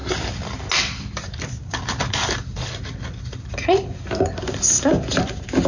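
Paper cash envelopes rustling and sliding as they are handled and filed into a cardboard box, with one sharp tap about half a second in. A few brief, faint vocal sounds come near the end.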